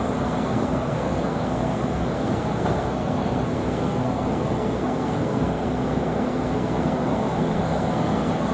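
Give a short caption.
Steady low mechanical drone with a few held low tones, from the berthed ferry's engines and machinery, unchanging throughout.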